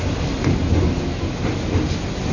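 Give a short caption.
MTR metro train running, heard from inside the carriage: a steady low rumble with a faint electric motor whine that rises and falls, and a few sharp clicks.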